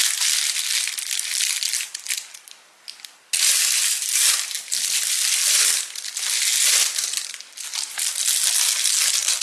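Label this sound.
knife chopping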